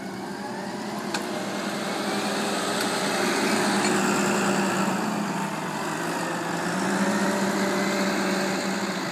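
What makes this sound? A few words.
tractor engine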